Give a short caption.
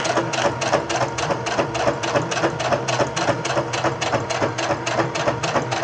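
Electric sewing machine running steadily, its needle clattering in a rapid even rhythm as it stitches a fabric tie down.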